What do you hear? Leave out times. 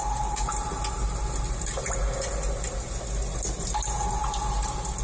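Car audio system with Peerless speakers playing a test track inside the car cabin.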